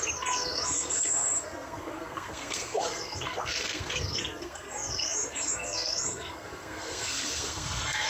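Small birds chirping faintly: quick, high chirps that dip and rise in pitch, coming in several short runs.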